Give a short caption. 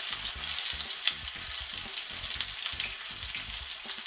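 Sirloin tip roast sizzling in hot fat in a skillet as its fat side is seared brown. A few sharp clinks of metal forks against the pan.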